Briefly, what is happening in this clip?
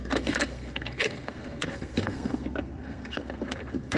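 Irregular sharp metallic clicks and clinks from hand tools and hardware while the old handbrake cables are unhooked from the lever inside the car.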